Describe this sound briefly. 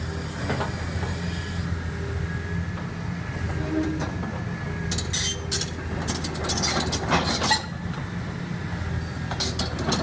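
Caterpillar 330BL excavator's Cat 3306 turbocharged diesel engine running steadily under working load.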